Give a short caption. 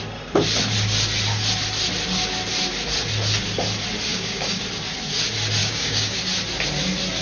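A whiteboard being wiped clean with a hand-held eraser: a steady scrubbing rub made of repeated back-and-forth strokes.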